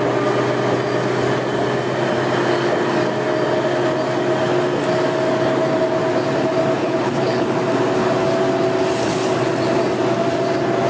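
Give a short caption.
New Flyer D40LF diesel city bus heard from inside the cabin while travelling at speed: steady engine, drivetrain and road noise, with a few whining tones that drift slowly up and down in pitch.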